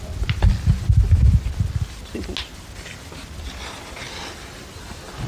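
Handling noise of a fold-out pop-up book being picked up and pulled open: soft low knocks and rustles, then one sharp click about two and a half seconds in, followed by only faint ticks.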